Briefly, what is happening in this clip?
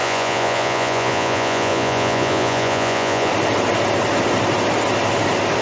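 Cabin noise of a single-engine piston light aircraft on approach to land: steady engine and propeller drone with rushing airflow.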